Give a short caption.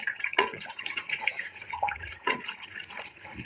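A spoon stirring a thick, wet spinach-and-beef curry in a cooking pot, making irregular wet clicks and splats.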